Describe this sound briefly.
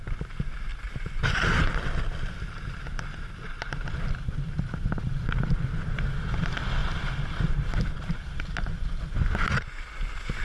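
Skis sliding and scraping over packed snow, with wind rumbling on the microphone.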